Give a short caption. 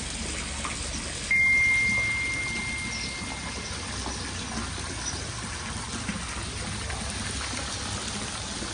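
A thin stream of water pouring steadily into a koi pond, splashing on the surface.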